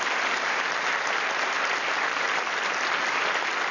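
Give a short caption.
A large audience applauding steadily after a performance.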